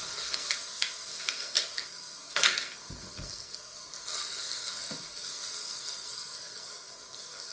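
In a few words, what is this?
cooking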